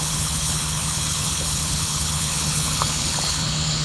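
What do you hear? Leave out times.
Steady hum with hiss from an NJ Transit ALP-46 electric locomotive and its Comet coaches standing still.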